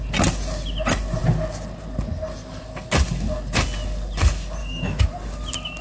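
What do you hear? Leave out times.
A wooden-handled hand hoe chopping into garden soil.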